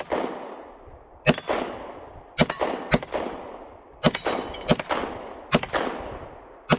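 Taurus PT1911 9mm pistol firing about eight shots in an uneven string, roughly one a second, with steel targets ringing after some of the hits.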